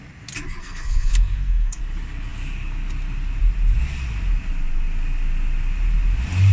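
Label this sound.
car engine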